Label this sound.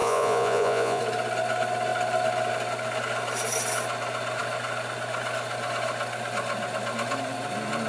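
lathe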